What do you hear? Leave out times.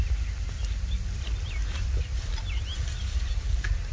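Open-air rural ambience.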